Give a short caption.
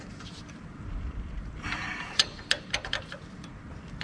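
A wrench tightening a 22 mm fitting on the engine without forcing it.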